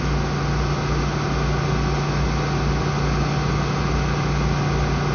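Steady machine hum with a low throb that pulses about twice a second under an even hiss, and a faint click just after the start.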